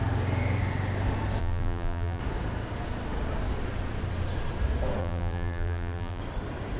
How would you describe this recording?
Uttara is a upper middleclass/ middleclass neighbourhood built near Dhaka internation airport, outside the main city area. This a summer afternoon recording, I was standing with the mic on a small street, off-main road.